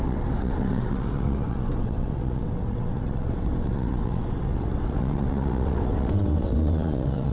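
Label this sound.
motorcycle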